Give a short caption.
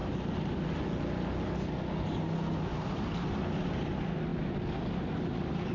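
Rental go-kart engine running hard through laps, heard from onboard the kart. The note is steady and loud, rising and falling a little with the throttle through the corners, with other karts running alongside.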